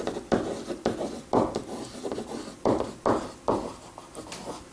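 Marker writing on a whiteboard: a run of about seven short, scratchy strokes, ending about three and a half seconds in.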